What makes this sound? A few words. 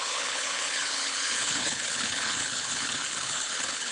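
chainsaw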